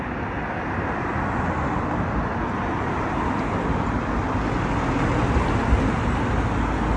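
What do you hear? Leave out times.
Street traffic noise from passing road vehicles.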